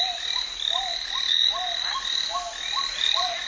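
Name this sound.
animal calls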